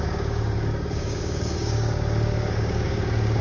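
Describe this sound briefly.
Boat's outboard motor running steadily at low trolling speed, a low even hum.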